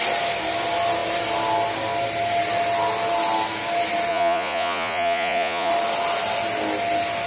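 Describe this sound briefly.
Upright vacuum cleaner running steadily as it is pushed across the floor.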